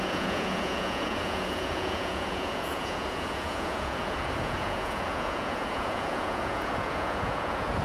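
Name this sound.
train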